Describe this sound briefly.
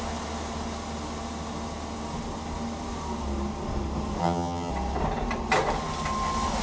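Komatsu PC160 excavator's diesel engine and hydraulics running, heard from inside the cab as it digs, with a strong low rumble and a few knocks.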